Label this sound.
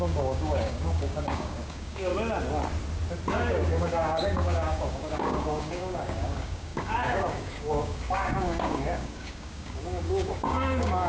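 tennis ball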